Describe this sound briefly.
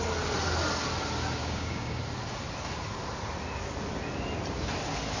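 Road traffic over a steady low hum.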